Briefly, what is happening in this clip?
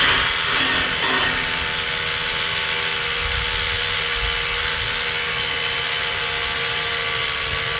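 Hammer drill boring anchor holes into concrete steps at a railing post, running steadily under load with its pitch wavering slightly.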